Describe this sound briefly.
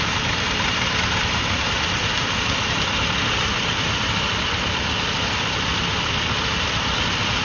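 Engines of small vintage farm tractors running steadily as they pull plows through a field.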